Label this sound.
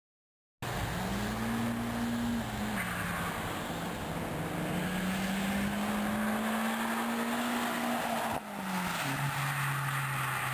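car exhaust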